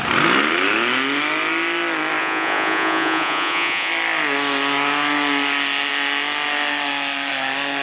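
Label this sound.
engine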